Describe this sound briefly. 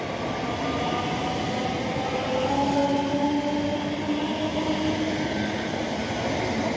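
ScotRail Class 385 electric multiple unit pulling away and passing close by: the whine of its traction equipment rises slowly in pitch as it gathers speed, over a running noise from wheels on the rails that grows louder as the carriages go past.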